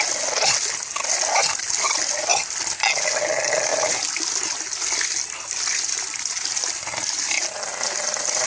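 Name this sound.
dog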